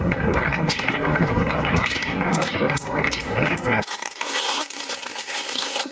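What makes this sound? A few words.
marbles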